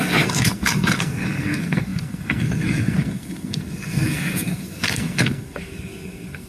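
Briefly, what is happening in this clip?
Toy subway car rolling along wooden toy train track, pushed by hand.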